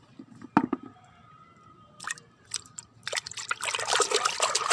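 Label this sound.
water splashing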